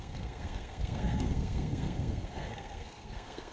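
Mountain bike riding along a dirt forest singletrack: a rough, low rumble of tyres and rushing air, louder for about a second and a half starting a second in, with a few light clicks.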